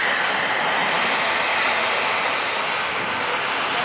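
Jet airliner engines running steadily: an even rush with a thin, high whine over it.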